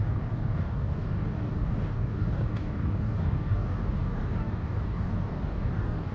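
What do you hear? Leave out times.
Steady low vehicle rumble at an even level.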